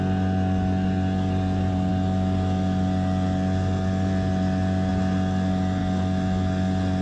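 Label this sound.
outboard motor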